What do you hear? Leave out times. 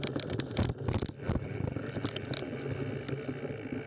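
Mountain bike riding over a rough dirt woodland trail: knobbly tyres rumbling steadily on the ground, with frequent short knocks and rattles from the bike as it goes over bumps.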